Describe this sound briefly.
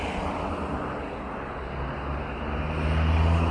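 Street traffic.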